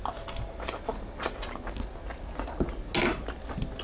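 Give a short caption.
A person chewing and biting food close to the microphone: a steady run of small crunches and mouth clicks, with a few louder crunches along the way.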